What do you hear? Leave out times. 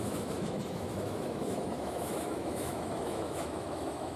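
Freight train of tank cars rolling steadily past a grade crossing, with a dense rumble of wheels on rail and scattered clicks.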